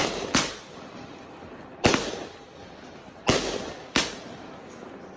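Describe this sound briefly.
Brothers Fireworks Knuckle Sandwich 12-shot 200-gram cake firing shot after shot. Each shot is two sharp bangs close together.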